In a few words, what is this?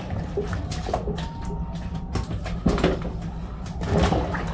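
kitchen faucet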